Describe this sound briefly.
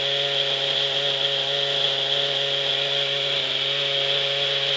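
Small two-stroke glow (nitro) engine of a radio-controlled helicopter running steadily on the ground, a buzzing engine note under a high whine.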